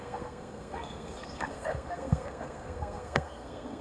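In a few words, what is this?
golf club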